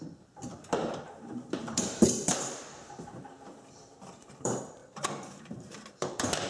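Hand screwdriver working a small screw out from under an over-the-range microwave's sheet-metal front edge: irregular clicks, knocks and scrapes of metal on metal.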